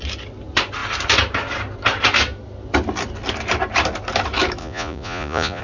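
Ceramic filter-media rings clattering against one another as they are handled, in a run of irregular clicks and rattles.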